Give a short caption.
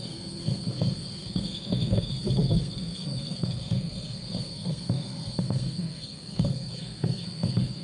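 Night insects calling steadily in several layers.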